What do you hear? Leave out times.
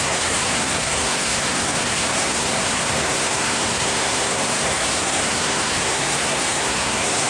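Rain falling steadily, an even hiss that keeps up without a break.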